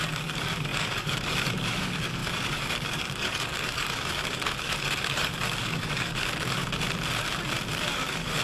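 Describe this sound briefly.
Heavy rain hitting a car's windshield and roof, heard from inside the moving car, over a steady hum of tyres on the wet road and engine.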